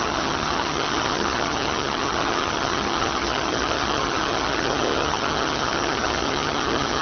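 Shallow rocky river running over stones: a steady rushing of water, the river running high after rain.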